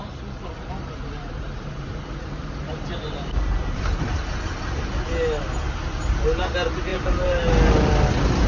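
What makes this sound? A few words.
bus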